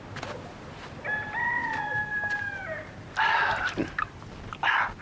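A rooster crows once, a call of nearly two seconds that falls slightly at its end. It is followed by two short, louder sounds about a second and a half apart.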